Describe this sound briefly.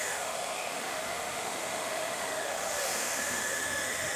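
Handheld hair dryer running steadily, blowing liquid acrylic paint across a canvas in a Dutch pour. The rushing air rises in a few louder, hissier swells as the dryer is moved over the paint.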